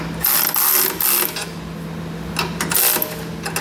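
Cordless electric ratchet running in several short bursts, about a second apart, as it runs flange nuts down onto the bracket bolts.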